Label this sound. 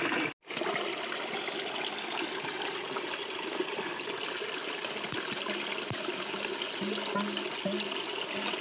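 machete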